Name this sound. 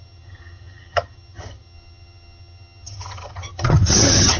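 sigh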